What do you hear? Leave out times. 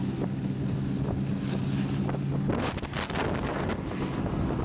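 Snowmobile engine running at a steady speed.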